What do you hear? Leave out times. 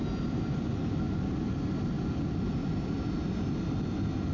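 Steady cabin roar of a Boeing 757-223 with Rolls-Royce RB211 engines on final approach, heard from inside the cabin: a deep even rumble with faint high whining tones, some drifting slightly in pitch.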